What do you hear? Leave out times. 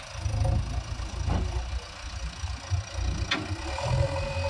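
Diesel engines of a JCB 3DX backhoe loader and a Mahindra Arjun tractor running with a steady low rumble while the loader dumps soil into the trolley and lifts its bucket.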